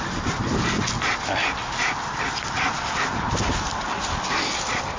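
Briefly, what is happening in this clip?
German Shepherd dog panting close to the microphone.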